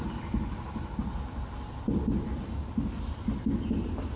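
Marker pen writing on a whiteboard: a run of short, irregular strokes and taps as letters are written.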